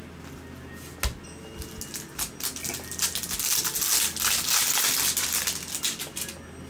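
Trading card pack wrapper crinkling and tearing as the pack is opened by hand: a sharp click about a second in, then several seconds of dense crackling rustle, loudest in the middle, that stops well before the end.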